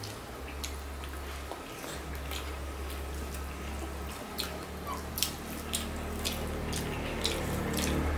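Fingers mixing rice with egg curry on a plate: soft wet squishing with scattered sharp, sticky clicks as the hand kneads the food, over a steady low hum.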